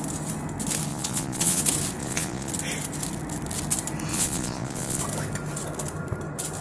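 A hand mixing damp ragi flour in a steel bowl, rubbing and crumbling it to spread the sprinkled salt water: soft, irregular rustling with small clicks. A steady low hum runs underneath.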